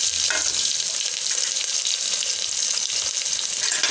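Whole cumin seeds, dried red chillies, garlic and onion sizzling steadily in hot oil in an aluminium pot: the tempering (tadka) for dal, just after the spices hit the oil.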